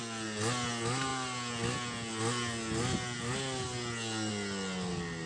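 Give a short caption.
Yamaha RX 135's two-stroke single-cylinder engine being revved in neutral.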